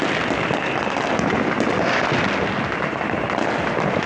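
Consumer fireworks and firecrackers going off all around at once: a dense, continuous crackle of many quick pops and bangs with no let-up.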